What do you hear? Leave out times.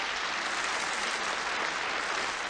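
Members of parliament applauding steadily, a sustained round of clapping that greets the announced vote result.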